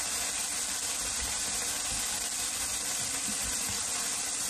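Marinated chicken pieces frying in hot vegetable oil in a skillet: a steady sizzle.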